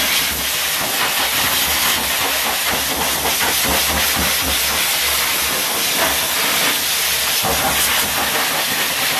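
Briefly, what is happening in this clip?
Dog grooming blow dryer running steadily, a loud, even rush of air drying the dog's coat.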